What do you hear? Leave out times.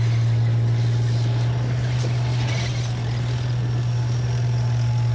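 Main battle tanks driving past on a dirt track, their engines running with a steady deep drone.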